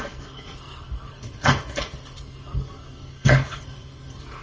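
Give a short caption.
Large kitchen knife chopping raw catfish into chunks on a thick wooden chopping board.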